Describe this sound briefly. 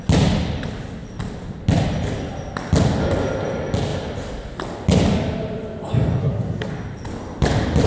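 Medicine ball thrown up against a wall-ball target and caught during wall-ball reps.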